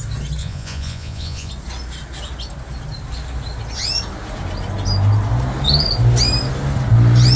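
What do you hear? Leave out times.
Fife fancy canaries calling in their breeding cages.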